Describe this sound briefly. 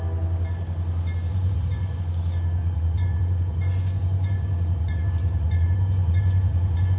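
Approaching EMD diesel freight locomotive, its engine droning steadily, sounding its multi-chime air horn.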